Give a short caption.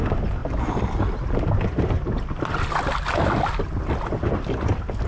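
Wind buffeting the microphone, a steady low rumble with small irregular crackles.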